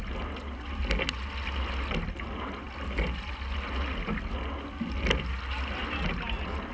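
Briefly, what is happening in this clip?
Racing quadruple scull rowing at about 28 to 30 strokes a minute.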